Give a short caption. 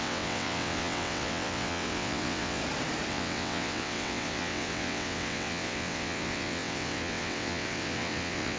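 Steady rushing of a waterfall, water cascading over rock ledges into pools.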